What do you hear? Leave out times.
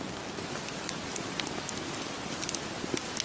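Log campfire burning: a faint steady hiss with scattered crackles and sharp pops.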